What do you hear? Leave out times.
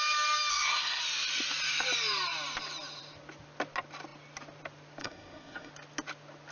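Handheld electric router running at high speed with a whine that dips slightly as the bit cuts into a wooden bowl ring.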